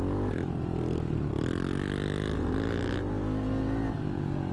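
Honda CRF110 pit bike's small single-cylinder engine running hard under the rider on a dirt trail, its pitch rising and falling several times as the throttle is worked on and off.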